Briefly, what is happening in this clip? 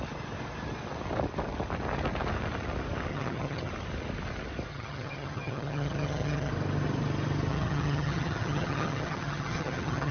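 Riding noise from a motorbike following a truck: the motorbike's engine running with wind rushing over the microphone, a low rumble that swells louder now and then.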